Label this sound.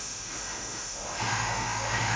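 hose spray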